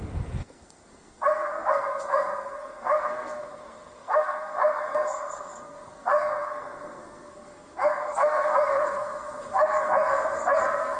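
Hunting dog barking at a moose it is holding at bay, in runs of two to four barks with short pauses between, each bark fading away after it.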